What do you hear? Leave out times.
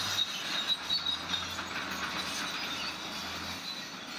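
Crawler bulldozer working: the engine running under a steady din of steel tracks squealing and grinding.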